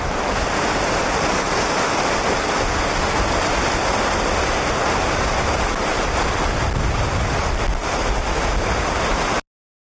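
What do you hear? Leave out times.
Whitewater rapids of a river running high and stiff, a steady loud rush of water, with wind rumbling on the microphone.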